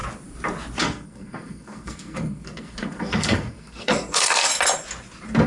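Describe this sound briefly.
Hand tools working on an engine: irregular metal clinks, clicks and knocks as parts and bolts are handled and tightened.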